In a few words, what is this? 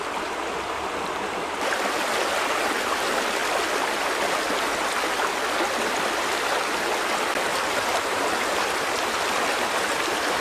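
stream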